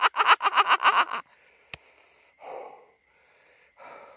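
A man's excited voice in a fast run of short, rhythmic shouted syllables, about seven a second, breaking off after about a second and a half. A single click follows, then a few heavy breaths.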